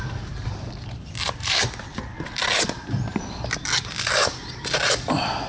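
Cycling shoes being taken off: about six short, scratchy rips as the shoe straps are pulled open.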